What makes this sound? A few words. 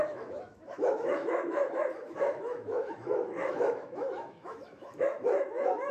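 dog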